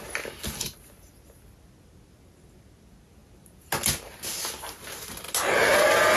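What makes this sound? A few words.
hair dryer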